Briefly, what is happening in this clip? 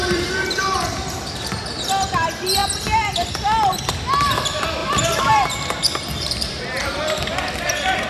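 Basketball game on a hardwood gym floor: a ball dribbling, sneakers squeaking and players' voices.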